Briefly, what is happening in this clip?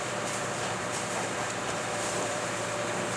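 Garbage truck standing with its engine running: a steady mechanical hum.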